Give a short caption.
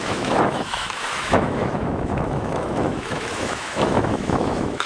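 Ice hockey skate blades scraping and carving the ice close up in hard strides.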